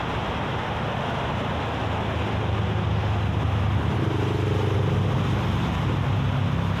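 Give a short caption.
Steady noise of traffic on a multi-lane expressway.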